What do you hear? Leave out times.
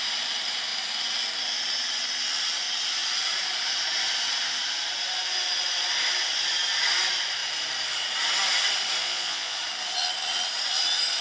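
Motorcycle engines running at low speed close around the camera, a steady, thin, buzzy mechanical sound with little bass.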